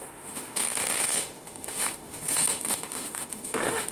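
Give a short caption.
A deck of tarot cards shuffled by hand: irregular snaps and taps of the cards.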